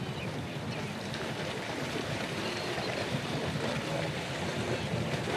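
A wildebeest and zebra herd crowding at the water's edge: a steady wash of water and herd noise.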